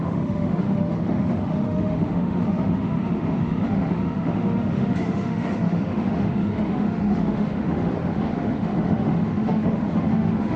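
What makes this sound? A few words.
tram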